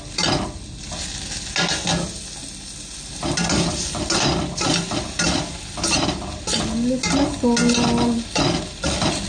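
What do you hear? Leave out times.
Sliced pork and onions stir-frying in a stainless steel wok: a metal spatula and spoon scrape and clank against the pan over a steady sizzle.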